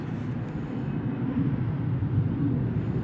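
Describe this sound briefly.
Steady low outdoor rumble of the open-air background, without speech.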